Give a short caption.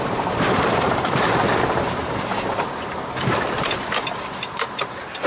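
Inside the cabin of a 2017 Nissan X-Trail 1.6 dCi.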